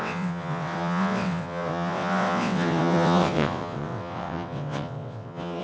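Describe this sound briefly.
Toyota Celica GT-Four ST185 Group A rally car's turbocharged 2.0-litre four-cylinder engine driven hard, its pitch climbing and dropping again and again through gear changes, with sharp cracks and pops in places.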